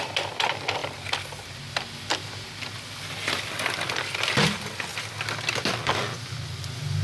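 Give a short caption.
Hard plastic toy parts on a baby walker's play tray clicking and rattling as they are turned and pressed by hand: many sharp clicks at an uneven pace, sometimes in quick runs.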